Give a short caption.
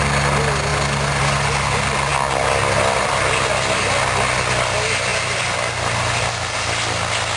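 Agusta A109 helicopter sitting on the ground with its twin turbine engines and main rotor running, a steady drone.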